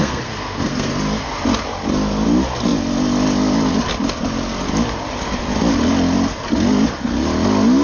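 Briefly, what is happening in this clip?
Enduro dirt bike engine revving up and down over and over with repeated blips of throttle.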